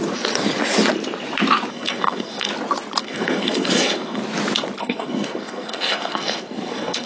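Close-miked chewing and crunching as several people eat pork curry and rice, with sharp crunchy bites scattered among the steady chewing.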